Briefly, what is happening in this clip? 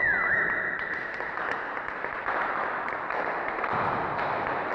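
Scattered hand clapping: many separate sharp claps over a steady hall noise.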